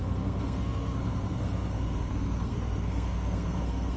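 Heavy diesel engine of a Peterbilt 389 truck running with a steady low drone, heard from inside the cab as the truck moves along a muddy road.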